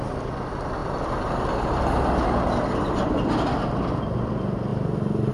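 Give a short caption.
Road traffic passing close: a motorcycle.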